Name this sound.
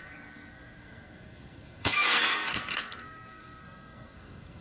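air rifle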